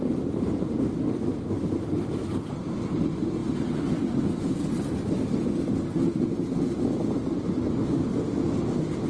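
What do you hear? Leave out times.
Tank cars of a slow-moving freight train rolling past: a steady, loud run of steel wheels on the rails.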